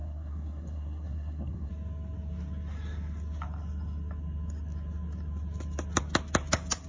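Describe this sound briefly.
Sharp metal clicks and taps of a hand tool working the locking tab washer on a saildrive propeller hub, bending it over onto the nut and the bolt.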